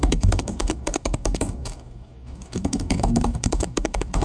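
Typing on a computer keyboard: a password being keyed in as two quick runs of key clicks with a short pause between them, the second run stopping shortly before the end.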